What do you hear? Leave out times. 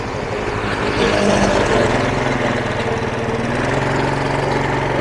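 Road traffic heard on the move: a steady engine hum with road noise. Three vehicles pass along the way.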